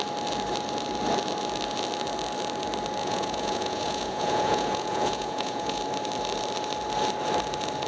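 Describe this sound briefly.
Semiautomatic MIG/MAG welding arc from a 500-amp welder running a continuous bead on thick steel at high current: a steady, even hiss with a constant high tone under it.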